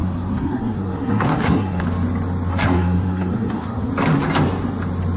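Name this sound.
excavator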